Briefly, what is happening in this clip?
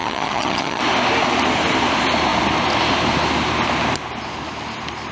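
Steady jet engine noise from a taxiing Emirates Airbus A380, mixed with general airport and road traffic noise.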